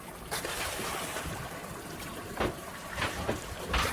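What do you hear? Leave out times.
Sea water lapping and slapping against a small boat's hull, with wind on the microphone and irregular short splashes.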